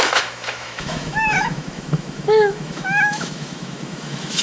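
A domestic cat meowing: three short calls, each bending in pitch, about a second apart, after a brief scuffing noise at the very start.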